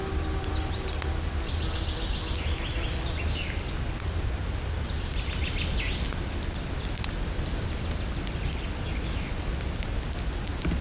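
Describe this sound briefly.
An insect buzzing, with scattered faint clicks.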